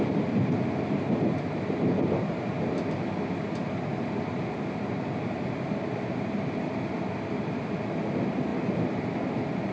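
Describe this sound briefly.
Cabin noise of a Tohoku Shinkansen train pulling out of a station and gathering speed: a steady rumble of the running gear with a faint whine.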